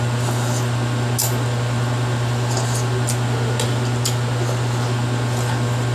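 A metal spoon clinks against a bowl as a toddler eats noodles: a few sharp clicks, the loudest about one and a half seconds in, over a steady low hum.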